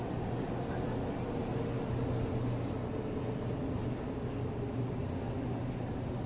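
Concarril NM-79 rubber-tyred metro train running through an underground station without stopping, a steady rolling rumble with a faint tone that falls slightly.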